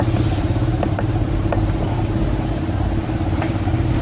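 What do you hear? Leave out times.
A motor running steadily with a low, even hum.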